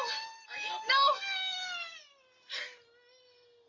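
A toddler crying loudly: a couple of wailing cries, then one long wail that slowly falls in pitch and trails off near the end.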